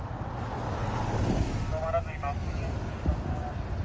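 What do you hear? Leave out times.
A diesel city bus drives past close by.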